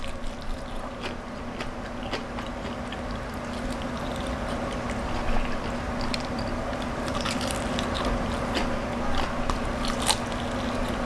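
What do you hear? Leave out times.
Close-up biting and chewing of a crispy fried chicken drumstick: the battered skin gives many irregular crunches and crackles, with wet mouth sounds between them. A steady low hum runs underneath.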